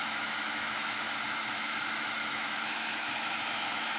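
Food processor motor running steadily, its blade whirling a thin, liquid purée of cucumber, avocado and Greek yogurt soup.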